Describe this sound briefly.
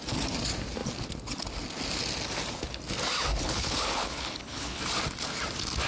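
Fabric window cover rustling and crinkling as it is handled and fitted over a car's rear door window.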